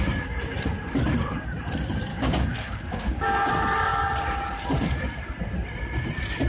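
Electric commuter train running through a station, with rattling running noise and a few sharp knocks from the wheels over the track. About three seconds in, a train horn sounds one steady chord for about a second and a half.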